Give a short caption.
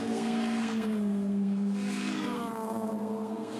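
Race car engines running at full throttle as cars pass close by.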